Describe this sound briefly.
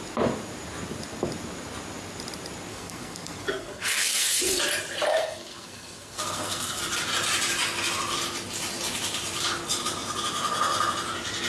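Teeth being brushed with a toothbrush.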